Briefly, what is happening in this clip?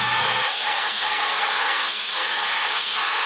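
Belt grinder grinding the shoulders of a 52100 steel knife blade held in a file guide.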